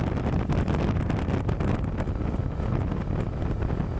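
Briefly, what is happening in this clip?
Steady wind noise buffeting the microphone on a moving motorcycle, mixed with the motorcycle's engine and road noise at cruising speed.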